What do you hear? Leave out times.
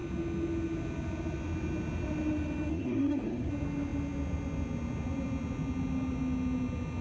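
JNR 201 series armature chopper control heard from the car floor right above the equipment: a loud electric whine of several steady high tones, with a lower tone sliding down in pitch as the train slows.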